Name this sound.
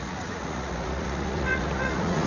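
crowd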